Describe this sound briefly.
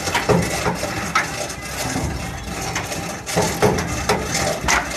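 Irregular knocks and clanks, some sharper and louder than others, over a low background of yard noise.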